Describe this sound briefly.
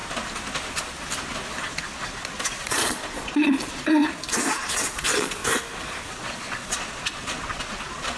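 Close-up eating sounds of wide flat noodles: wet mouth clicks and chewing.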